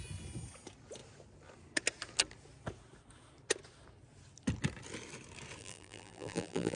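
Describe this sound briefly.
Scattered clicks, knocks and rattles of fishing gear being handled in a small boat.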